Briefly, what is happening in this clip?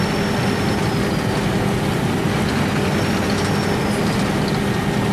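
Nissan Diesel Space Arrow RA coach's inline-six turbo diesel running at highway speed, heard from inside the cabin.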